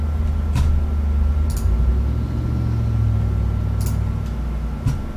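Computer mouse clicking about six times at irregular intervals, over a steady low hum.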